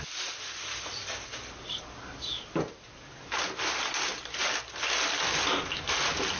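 Clear plastic packaging bags crinkling as they are handled, mostly in the second half, with one short knock a little after two and a half seconds in.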